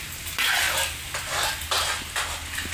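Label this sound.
wok stir-fry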